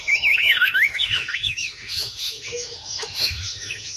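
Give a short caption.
Several songbirds chirping and whistling together in a dense, continuous chorus of overlapping short calls and sweeping phrases.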